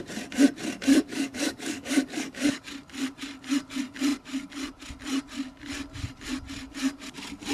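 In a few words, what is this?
hand saw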